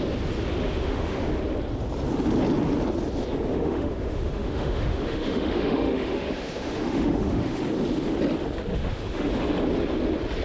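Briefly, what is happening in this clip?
Wind rushing over a helmet or chest-mounted action camera's microphone during a fast downhill run, mixed with the hiss and scrape of edges carving groomed packed snow.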